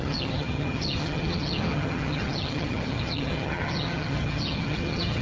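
A bird calling: a run of short, high chirps, each sliding downward, repeated about every half second over faint outdoor background noise.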